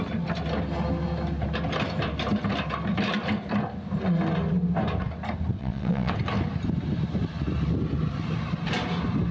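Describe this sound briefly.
Diesel engines of a Hitachi hydraulic excavator and a dump truck running steadily while the truck is loaded, with repeated knocks and clatters of soil and rocks dropping into the truck's steel bed.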